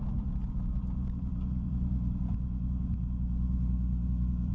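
Turbocharged Toyota 1JZ inline-six in a 1936 Morris 8 running steadily at low revs, heard from inside the cabin as an even, low rumble with no revving.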